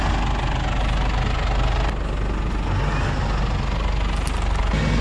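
Ford Ranger's engine idling steadily while a bogged Ranger is winched out of creek mud, with a single sharp knock near the end.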